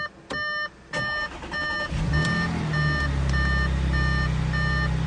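The Audi S5's dashboard warning chime beeps steadily, about twice a second. About one and a half seconds in, the engine starts and settles into a steady idle under the continuing chimes.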